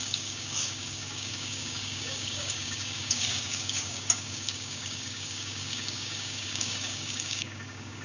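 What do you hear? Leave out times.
Turmeric-coated potato cubes sizzling and crackling in hot oil in a kadai, with scattered clicks as a metal spatula lifts them out.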